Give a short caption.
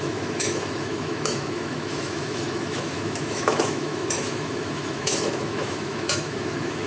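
Sliced onions frying in oil in a metal kadai with a steady sizzle, nearly browned.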